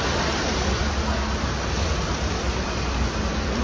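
Steady city street noise with road traffic running and a low rumble.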